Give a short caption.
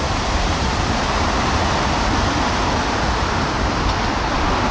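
Emergency vehicle sirens sounding in slow rising and falling wails over road traffic noise and a steady low rumble.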